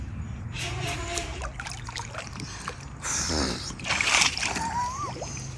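Water splashing and sloshing close to the microphone around people floating in life jackets, with the loudest splashes about three and a half to four and a half seconds in.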